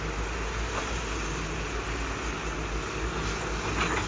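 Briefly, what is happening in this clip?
Hydraulic excavators' diesel engines running steadily under load, with a few sharp metallic clanks scattered through.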